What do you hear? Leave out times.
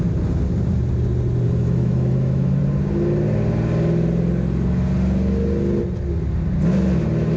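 LS1 V8 of a street-legal ex-NASCAR truck pulling hard under acceleration, heard from inside the stripped, caged cab.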